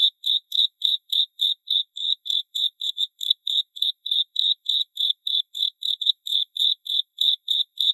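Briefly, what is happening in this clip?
Male Velarifictorus micado cricket singing.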